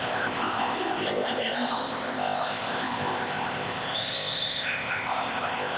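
Spectators talking and shouting over one another in a large hall, a steady crowd babble with a few long, high-pitched tones about two and four seconds in.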